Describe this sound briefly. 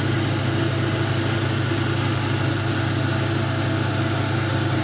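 Tracked stump grinder's engine running at a steady speed.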